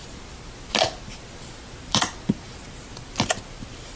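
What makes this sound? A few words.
slime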